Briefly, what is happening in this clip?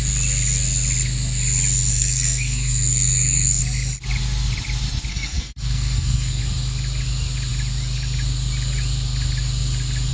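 Steady low rumble of a vehicle on the move.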